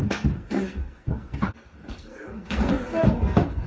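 Voices of people scuffling about, with a series of sharp knocks and thumps in the first couple of seconds.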